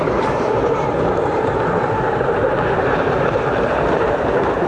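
Racing stand-up jet skis running at speed, a steady engine drone.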